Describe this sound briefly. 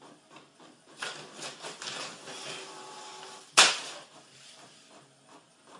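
A printer working: rapid, irregular mechanical clicks and clacks, broken by a few longer stretches of steady motor whirring.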